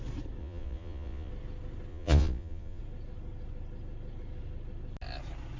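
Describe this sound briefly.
Toyota Hilux driving slowly through town streets.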